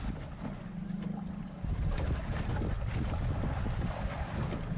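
Wind buffeting the microphone and water splashing against a small boat's hull, loudest from about two seconds in, over a steady low hum.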